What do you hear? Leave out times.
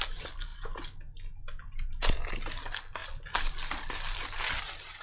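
Hands opening a sealed trading-card hobby box: plastic wrap crinkling and cardboard and plastic handled, with scattered clicks and taps.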